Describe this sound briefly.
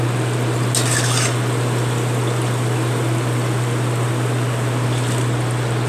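Idli-batter balls deep-frying in hot oil with a steady sizzle, under a constant low hum. A perforated steel ladle clinks and scrapes against the pan a few times.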